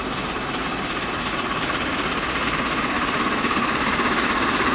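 Train hauled by the A1 Pacific steam locomotive 60163 Tornado approaching, a steady rumble on the rails that grows gradually louder.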